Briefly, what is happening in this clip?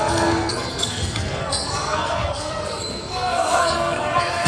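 Volleyball being played in a gymnasium: players' voices and calls carry through the hall, along with thuds of the ball being struck and bouncing on the wooden floor.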